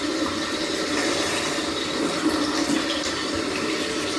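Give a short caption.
Tap water running steadily into a sink.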